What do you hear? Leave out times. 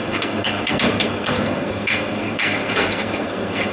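Freshly fried peanuts clicking and rattling against a steel wire-mesh strainer and perforated ladle as they are scooped out of the hot oil and drained: a scatter of light, sharp clicks at uneven intervals.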